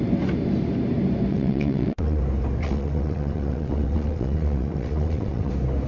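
Steady low rumble inside an airliner cabin parked at the gate, broken off abruptly about one and a half seconds in; a different steady low hum of an airport terminal follows, with a few faint ticks.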